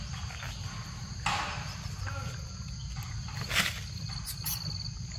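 Macaque eating a ripe mango: a few short munching and rustling noises, the loudest about three and a half seconds in, over a steady high insect drone.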